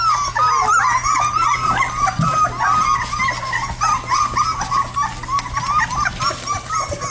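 A litter of young Rottweiler puppies whimpering: many short, high-pitched squeaks, several a second, overlapping one another.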